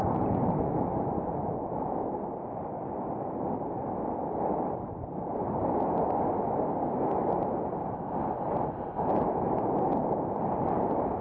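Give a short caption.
Wind rushing over the camera microphone in the airflow of a paraglider launch and flight.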